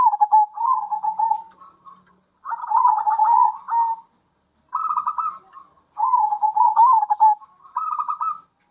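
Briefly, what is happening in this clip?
Zebra doves (perkutut) cooing in a string of short phrases, one after another with brief gaps. Each phrase is a fast rattling run of notes that drops in pitch.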